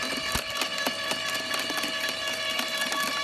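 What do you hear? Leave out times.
Makita UD2500 electric garden shredder, a slow-turning cutting drum of about 40 rpm, crushing and snapping branches fed into its hopper: a steady whine from the machine under continuous crackling and splintering of wood.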